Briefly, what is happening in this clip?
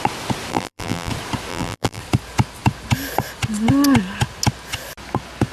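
Wooden pestle pounding chilies and garlic in a clay mortar.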